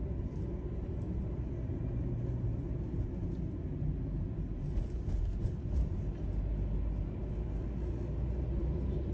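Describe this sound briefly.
Steady low rumble of a car driving on city streets, heard from inside the cabin: tyre and engine noise.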